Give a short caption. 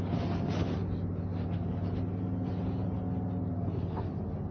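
Toyota Sequoia TRD Pro's twin-turbo V6 hybrid powertrain running at low, steady revs as the SUV crawls over an off-road course.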